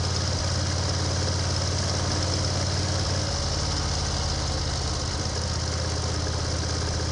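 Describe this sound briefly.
1930 BSA 770 cc V-twin motorcycle engine running under way.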